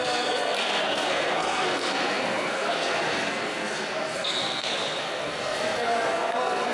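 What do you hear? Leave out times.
Echoing sports-hall ambience: indistinct voices from around the hall with occasional dull thuds of bodies on the mats.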